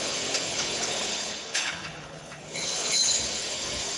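Spinning-mill machinery running with a steady mechanical noise. There are a few sharp metallic clicks, and a brief high-pitched metal squeal about three seconds in.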